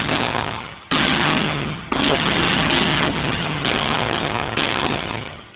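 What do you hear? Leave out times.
Mascletà firecrackers (masclets) going off in rapid, very loud volleys of bangs.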